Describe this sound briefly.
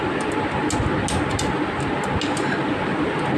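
Scattered light clicks and ticks of small screws and a screwdriver being handled against a DVR's sheet-metal case.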